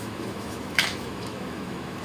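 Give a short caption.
Crunchy farsan (sev, boondi and peanuts) dropped onto a bowl of misal and its plate.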